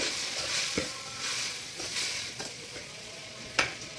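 Chopped tomatoes sizzling in oil in a stainless steel kadai while a metal spoon stirs them, scraping and knocking against the pan about once a second, the loudest knock near the end.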